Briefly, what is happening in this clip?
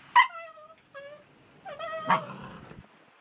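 Seven-week-old Polish Tatra Sheepdog puppies play-fighting, giving a string of short, high yips and whines, some wavering in pitch.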